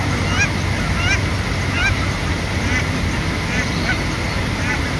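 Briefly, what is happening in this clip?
A flock of Aleutian cackling geese giving many short, high honking calls, faint and overlapping.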